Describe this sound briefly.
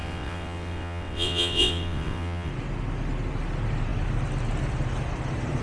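Steady low rumble of road traffic.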